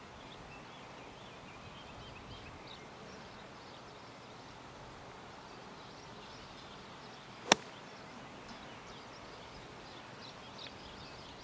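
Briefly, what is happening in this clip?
A golf iron striking the ball on an approach shot.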